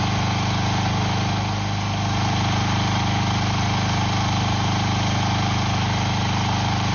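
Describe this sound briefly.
Small petrol generator running steadily under load, powering a borehole's submersible pump while water flows out.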